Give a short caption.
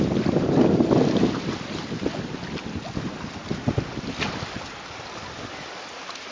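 Small waves washing onto a sandy sea shore, with wind buffeting the microphone.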